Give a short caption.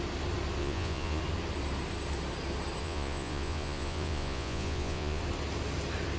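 City bus running along the road, heard from inside the cabin: a steady low engine and road rumble with a faint even hum over it.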